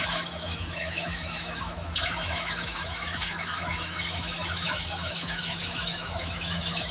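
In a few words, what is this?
frying pan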